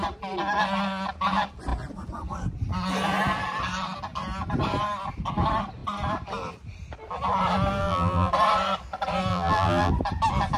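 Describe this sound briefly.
A small flock of domestic geese honking loudly and almost without pause, several birds calling over one another, agitated.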